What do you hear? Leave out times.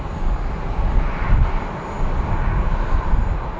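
Boeing 737-800's CFM56-7B turbofan engines running, a deep, steady rumble that rises and falls in loudness.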